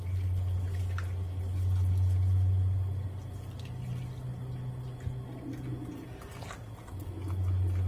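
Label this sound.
pouring water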